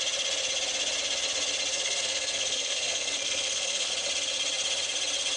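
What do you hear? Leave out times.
End mill of a Rottler F90Y CNC machining center cutting the cast-iron fire deck of a Caterpillar 3500 engine block for a water-hole repair.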